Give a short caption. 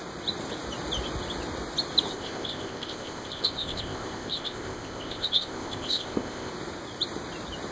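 Baby chicks peeping in a brooder.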